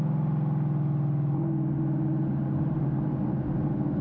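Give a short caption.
Shelby GT350's 5.2-litre flat-plane-crank V8, with long-tube headers and its exhaust valves open, heard right at the tailpipe, running loud under light driving, its pitch rising and falling with throttle and gear changes. A few sharp exhaust pops break through: the engine is backfiring.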